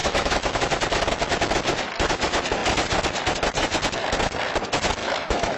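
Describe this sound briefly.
Heavy, continuous automatic gunfire from several Kalashnikov-type rifles fired together, the shots overlapping into a dense rattle with no pause.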